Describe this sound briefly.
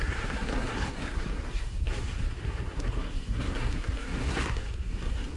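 Mountain bike running fast down a dirt trail: tyres rolling over dirt and roots, with the bike clattering over bumps throughout. Heavy wind rumble on the camera's microphone.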